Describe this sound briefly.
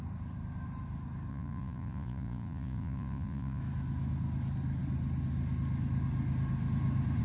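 BNSF diesel freight locomotives approaching with a low rumble that grows steadily louder.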